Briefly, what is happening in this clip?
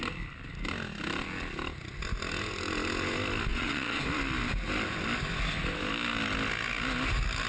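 Dirt bike engine revving up and falling back again and again as the rider accelerates and shifts on a motocross track, heard from a helmet-mounted camera with wind rushing over the microphone. A few sharp thumps break in along the way.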